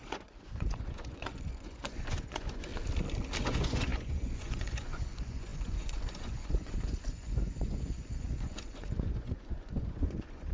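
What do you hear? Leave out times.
Mountain bike riding a rough dirt and grass trail.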